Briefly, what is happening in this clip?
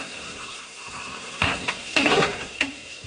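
Onions, garlic, tomatoes and ginger paste sizzling in hot oil in a pan, with a steady hiss.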